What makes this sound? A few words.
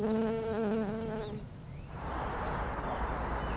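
insect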